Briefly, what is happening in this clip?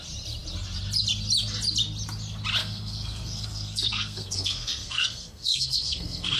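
Sparrows chirping: a busy, near-continuous run of short, high chirps, with brief pauses.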